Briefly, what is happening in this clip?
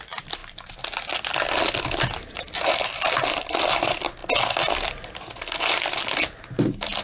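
Foil wrapper of a 2020 Bowman Draft Super Jumbo baseball card pack being torn open and crumpled by hand.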